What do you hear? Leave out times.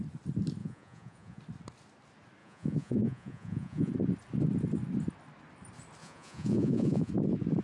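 Irregular runs of low thuds from footsteps on grass and dry fallen leaves, with light rustling of the leaves between them.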